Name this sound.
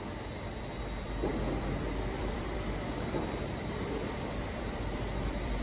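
saw line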